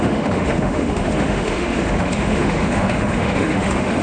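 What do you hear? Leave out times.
Wind rushing over the microphone and Specialized Rockhopper mountain-bike tyres rolling fast downhill on a gravel trail: a steady, deep noise with no breaks.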